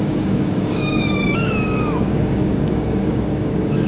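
Bengal kitten mewing: two high-pitched mews in quick succession about a second in, the second sliding down in pitch at its end, and a third starting near the end. A steady low hum runs underneath.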